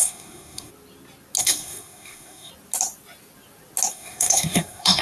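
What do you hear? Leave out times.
Computer keyboard and mouse clicking.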